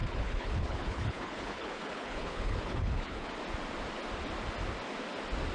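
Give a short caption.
Shallow river water rushing over stones, a steady hiss, with irregular gusts of wind buffeting the microphone.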